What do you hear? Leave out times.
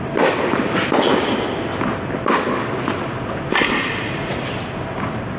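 Tennis ball struck by rackets and bouncing on an indoor hard court during a baseline rally.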